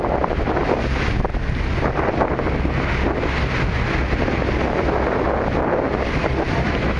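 Wind buffeting the microphone on a moving boat, over the boat's steady engine and water rushing along the hull.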